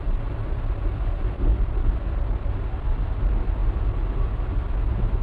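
Passenger train running along the line, heard from on board: a steady low rumble of wheels on rail with rushing noise.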